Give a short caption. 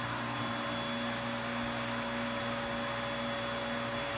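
Stick vacuum cleaner running steadily with a constant whine while its powered floor head is pushed over a hard floor.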